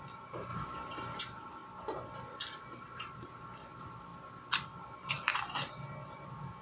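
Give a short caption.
Sweet corn on the cob being bitten and chewed close to the microphone: irregular crisp crunches and wet mouth clicks as kernels are pulled off the cob.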